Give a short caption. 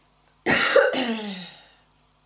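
A woman coughing.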